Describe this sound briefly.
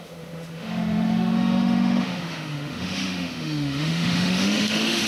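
Opel rally cars at speed on a rally stage, their engines revving hard, the pitch climbing and dropping again and again through gear changes and lifts for corners.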